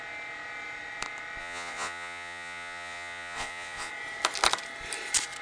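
IBM PS/2 Model 80 computer running: a steady, several-toned whine from its fan and hard drive, with a few light clicks and rustles in the second half.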